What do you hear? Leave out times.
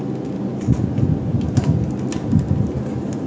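Plastic LEGO bricks being handled and pressed together.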